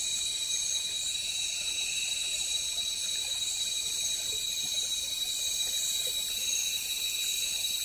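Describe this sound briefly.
Night chorus of forest insects: several high, steady trills at different pitches.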